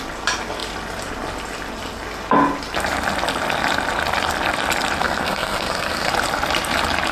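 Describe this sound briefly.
Beef cubes frying in an enamelled cast-iron pot, with a few sharp clinks of a utensil against the pot.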